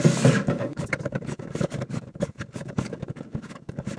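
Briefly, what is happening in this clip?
Giant 2x2 Rubik's cube being scrambled by hand: its plastic layers turning with rubbing and scraping, broken by many quick clicks and knocks as the pieces catch and settle.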